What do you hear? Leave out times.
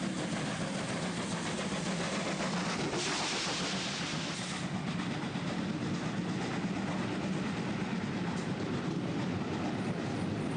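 German 2-10-0 steam locomotive and its coaches passing, wheels clattering over the rail joints.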